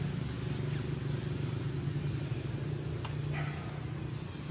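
A loud, steady low motor hum, like an engine running nearby. A short voice-like cry cuts in about three and a half seconds in.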